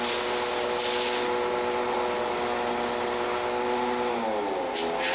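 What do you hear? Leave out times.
Engine of a fire-service aerial lift truck running steadily.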